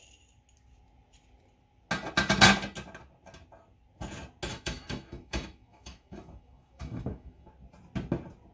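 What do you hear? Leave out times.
Steel .50 cal ammo can lid and its bolt legs being handled on a workbench: irregular metal clinks and clicks as the bolts are pushed through the holes and the nuts and wing nuts threaded on, with louder knocks as the lid is set down and turned on the bench.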